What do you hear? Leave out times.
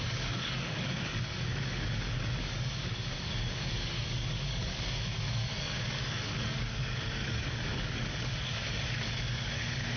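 Suzuki sports bike engine pulling at high road speed, buried in heavy wind rush on the microphone.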